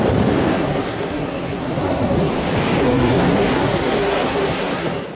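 Ocean surf: a steady rush of waves that swells twice and cuts off suddenly near the end.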